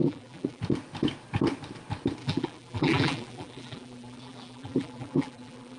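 Dry-erase marker writing on a whiteboard: faint taps and short scratchy strokes, with one longer stroke about two and a half seconds in.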